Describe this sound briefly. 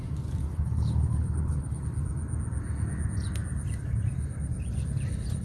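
Outdoor field ambience: an insect trilling steadily in a fast, high pulse, over a continuous low rumble, with a few faint bird chirps.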